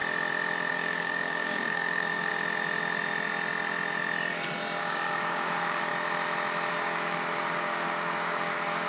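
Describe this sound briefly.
DeWalt 20V Max cordless inflator running steadily in its high-pressure mode, pumping an inflatable kayak's floor chamber up toward a preset 9 psi.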